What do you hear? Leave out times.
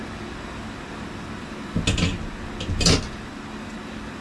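Knocks and clatter inside an ice-fishing house over a steady low hum.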